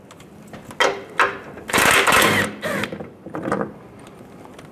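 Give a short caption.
Cordless ratchet with a 15 mm socket running in several short bursts.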